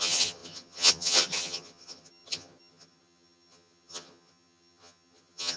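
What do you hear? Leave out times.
Packaging being handled and unwrapped by hand.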